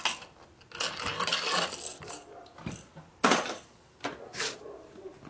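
Metal parts and tools clinking and clattering on a workbench as they are handled, in several separate knocks, the sharpest a little past the middle.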